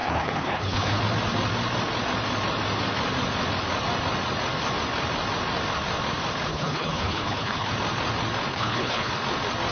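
Steady low hum of an idling vehicle engine under an even hiss.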